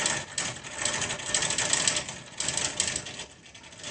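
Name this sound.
toy steam engine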